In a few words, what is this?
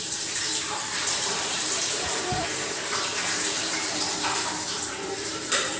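parakeet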